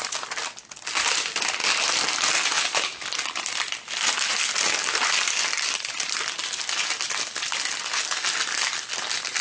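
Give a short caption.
Parchment paper crinkling and rustling as hands roll a tortilla roll up in the sheet and fold it closed.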